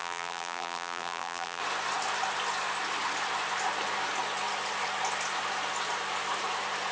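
Steady faint hiss of room tone, with a sharp click right at the start and faint scattered ticks.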